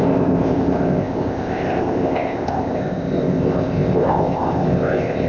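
Several speedway motorcycles, their 500cc single-cylinder methanol engines running hard together as the pack races round the track. It is a loud, steady engine note with a slight rise and fall in pitch.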